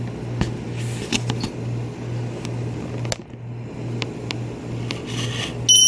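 A steady low hum with a few faint light clicks, then a single loud ding about five and a half seconds in that rings on with a high, clear tone.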